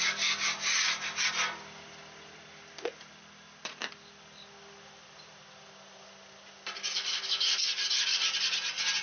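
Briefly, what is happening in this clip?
Wooden spatula scraping bacon residue off the steel top of a Blackstone flat-top griddle in rapid back-and-forth strokes.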